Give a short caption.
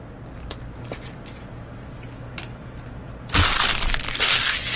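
A foil trading-card pack torn open and its wrapper crinkled.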